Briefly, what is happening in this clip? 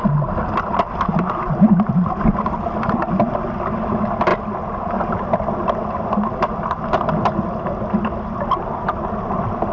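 Muffled underwater churning of pool water and bubbles from swimmers kicking with fins during an underwater hockey game. Scattered sharp clicks and knocks run through it.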